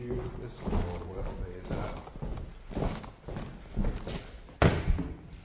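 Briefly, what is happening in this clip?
Metal keys and tools clinking, with irregular knocks from someone moving about and handling a door.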